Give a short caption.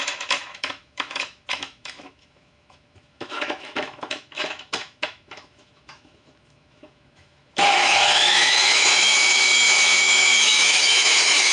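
Light clicks and knocks of plywood pieces being handled on a saw table.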